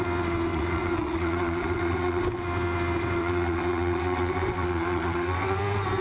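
Racing motorcycle engine at high revs, heard from a camera mounted on the bike, with wind and road noise. It holds a steady note through a long corner, and the engine note sags slightly about five and a half seconds in, then picks up again.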